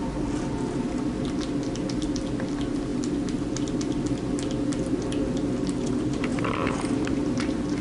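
A kitten licking and chewing at a wedge of watermelon: many small, quick wet clicks and smacks, with a brief louder noise about six and a half seconds in.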